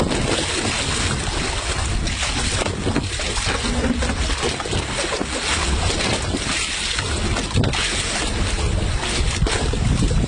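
Wind buffeting the microphone over the rush of water aboard a boat at sea, a steady, fluctuating noise with no distinct events.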